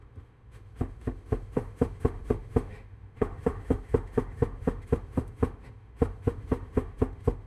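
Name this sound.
knife chopping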